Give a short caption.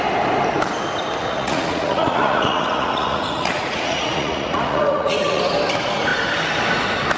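Badminton rally.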